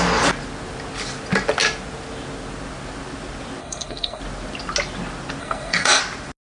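Kitchen handling noises: a steady hiss that stops under half a second in, then scattered sharp clicks and knocks, the loudest pair about five and a half seconds in, then a sudden drop to dead silence.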